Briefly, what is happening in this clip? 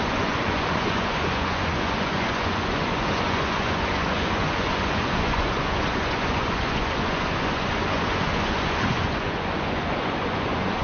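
Fast mountain stream rushing over boulders and cobbles in a white-water riffle close by, a steady loud rush of water.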